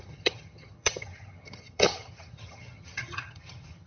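A plastic tub of pork floss being handled and opened, giving about five sharp plastic clicks and knocks, the loudest about two seconds in.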